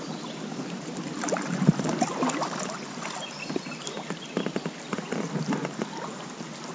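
Water splashing and lapping around a small boat drifting on a river, with scattered light knocks and clicks.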